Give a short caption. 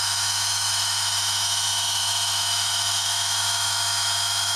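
Electric motor of a home-built friction test rig running steadily while a steel sample, loaded by a 1 kg lever weight, rubs against the spinning shaft in 5W-30 engine oil. The result is a constant metal-on-metal whine with a steady high tone over a low hum.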